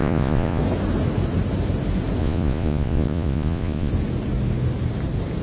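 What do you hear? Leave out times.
Thunderstorm noise: a loud, steady low rumble of wind and rain, with no separate thunderclaps.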